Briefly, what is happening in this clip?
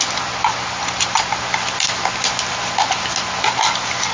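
Irregular small clicks and taps of a CPAP machine's plastic blower housing being taken apart by hand, with screws and parts being handled, over a faint steady hum.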